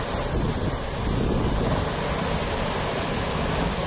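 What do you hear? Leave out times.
Steady rushing roar of a fast, muddy river in flood, with wind buffeting the microphone.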